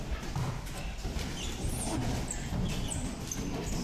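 Boxing sparring: gloved punches landing with dull thuds, and sneakers giving short high squeaks on the ring canvas many times over.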